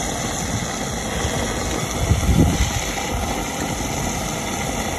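Diesel running through a fuel pump nozzle into a car's tank: a steady rushing rumble, a little louder about two to three seconds in.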